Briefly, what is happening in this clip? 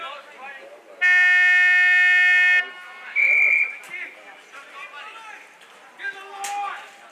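Quarter-time siren at a football ground.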